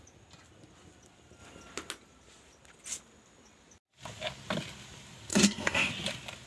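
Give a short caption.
Clay cooking pots being handled on a stone hearth.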